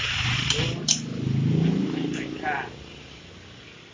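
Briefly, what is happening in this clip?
Sharp metal clicks and clinks from pliers and an aluminium fibre optic cable clamp being worked by hand.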